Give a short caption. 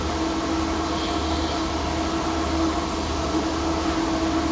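Steady machine hum from a ventilation blower and welding equipment during TIG welding of alloy steel pipe: a constant droning tone with faint short hisses now and then.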